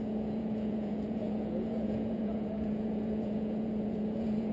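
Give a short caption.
A steady mechanical hum with a constant low tone and a fainter tone an octave above it, over a low rushing noise.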